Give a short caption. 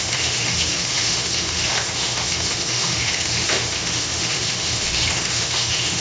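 Chicken wings frying in hot oil in a pan, a steady sizzle, with a few sharp clicks of tongs against the pan as the wings are turned.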